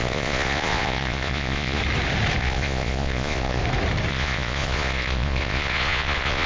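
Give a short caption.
Heavy wind rumble on an action camera's microphone while skiing at speed, under the hiss and scrape of Atomic Redster G9 skis carving on packed, groomed snow.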